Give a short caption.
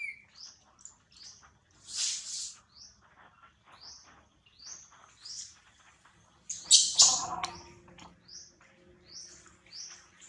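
Bird chirps.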